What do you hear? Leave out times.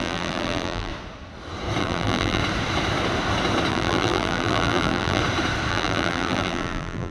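Keikyu electric trains passing through a level crossing at speed.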